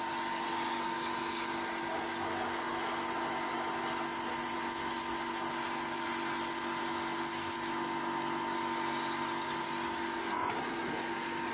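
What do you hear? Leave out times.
Electric high-pressure washer running, its pump humming under the loud hiss of the water jet spraying a diesel engine block clean.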